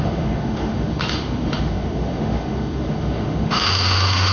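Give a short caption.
Small geared DC motor running from a battery with its gearbox open, the bare spur gears whirring with a steady hum and a high whine.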